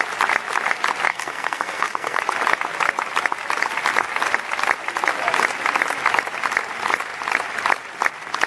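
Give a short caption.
Golf gallery applauding a putt.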